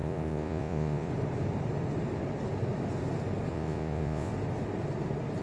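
Steady low hum and rumble of a room air conditioner running, cutting off abruptly at the very end.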